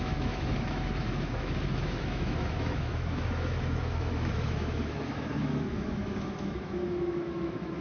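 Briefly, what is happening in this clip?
Škoda 14Tr08/6 trolleybus running along the road, heard from the front of the passenger area: a steady road and running rumble with electric whines that drift in pitch as the speed changes.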